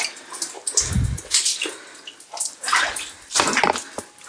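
Irregular scuffing and splashing of footsteps over a wet mine floor, with a low thud about a second in and a quick cluster of sharp knocks about three and a half seconds in.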